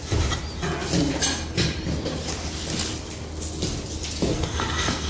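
Concrete tiles knocking and scraping against one another as they are handled over their cardboard box: a few light clinks, bunched in the first half and again near the end.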